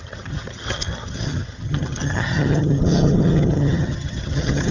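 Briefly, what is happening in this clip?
Downhill mountain bike rolling fast over a dirt trail covered in dead leaves: tyres crunching and rumbling over the ground, with sharp clicks and rattles from the bike.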